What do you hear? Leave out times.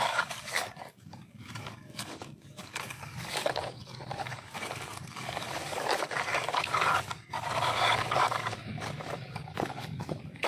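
Plastic toy front loader pushed through wet dirt: its bucket and wheels scrape and crunch through the soil in irregular strokes, with scattered clicks of plastic on grit.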